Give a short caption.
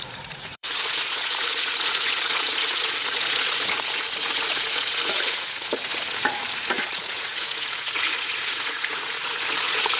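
Hot oil sizzling in a metal wok as fried spiders are stirred and turned with a metal slotted ladle, with scattered clinks and scrapes of the ladle on the wok.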